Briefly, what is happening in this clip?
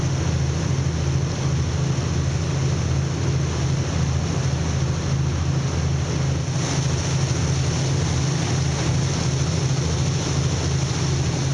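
Tour boat under way: the engine's steady low drone, with water rushing past the hull and wind on the microphone.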